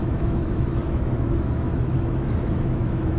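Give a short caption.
Steady mechanical hum and rumble of an indoor market hall's refrigerated display cases and ventilation, with two held low tones.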